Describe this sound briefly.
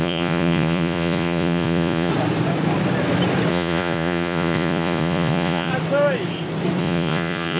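Steady street traffic and motor noise, with voices in the background.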